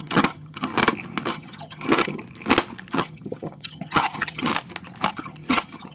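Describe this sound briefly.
Strawberry tanghulu being bitten and chewed: the hard candied-sugar shell cracks and crunches between the teeth in many sharp, irregular crackles, along with chewing of the fruit.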